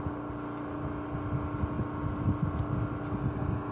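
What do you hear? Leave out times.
A steady mechanical hum from a running motor, with wind gusting on the microphone and a few faint clicks.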